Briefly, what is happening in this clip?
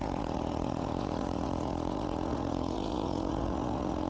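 Quad (ATV) engine running under way, heard close from the rider's seat, its revs rising and falling repeatedly as it is throttled and shifted.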